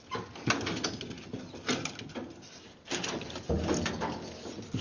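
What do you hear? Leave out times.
Sheet-steel panels and parts of a crushed drive cabinet clattering and knocking as they are wrenched and worked apart by hand.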